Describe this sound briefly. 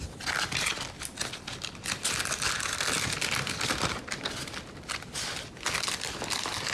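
Paper and card rustling and crinkling as junk-journal cards and paper bits are handled, slid out of an envelope and shuffled.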